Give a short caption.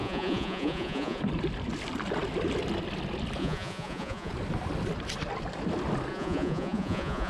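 Wind buffeting the microphone and water rushing and splashing along the hull of a small sailing dinghy under way.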